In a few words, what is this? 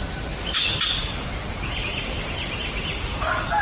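rooster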